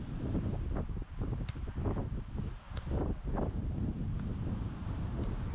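Wind buffeting the microphone: a loud, gusting low rumble, with a few faint clicks.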